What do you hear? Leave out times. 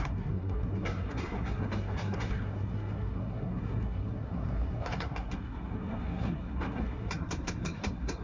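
Historic heritage tram running along its rails, heard from on board.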